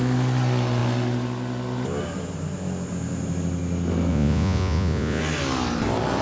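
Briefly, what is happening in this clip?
Motorcycle engines revving as the bikes ride through a corner, pitch rising and falling with the throttle.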